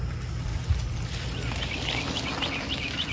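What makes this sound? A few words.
bird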